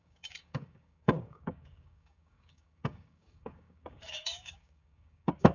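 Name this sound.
glass bottle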